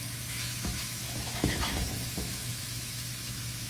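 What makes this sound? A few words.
frying chicken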